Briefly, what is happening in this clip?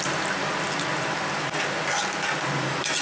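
Metal spoon stirring thick curry gravy in an aluminium kadai, clinking and scraping against the pan in several bunches of sharp clicks, over a steady simmering hiss.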